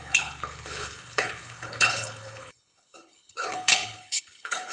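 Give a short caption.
Sliced onions frying in oil in an aluminium pressure cooker, sizzling, while a steel spoon stirs them and scrapes and clicks against the pot.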